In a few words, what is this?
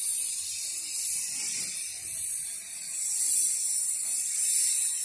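hiss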